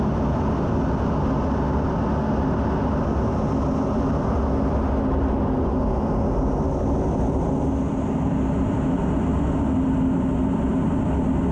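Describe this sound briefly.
Steady rumble and rush of engine and airflow noise inside an F-16's cockpit in flight.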